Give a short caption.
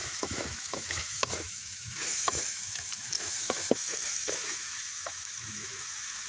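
Duck pieces in spice paste sizzling steadily in a metal pan.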